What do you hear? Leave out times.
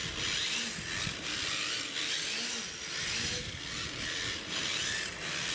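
RC drift cars sliding on rough asphalt: the hard plastic drift tyres make a dense, continuous rasping scrape. Underneath, the electric motors give a faint whine that rises and falls with the throttle.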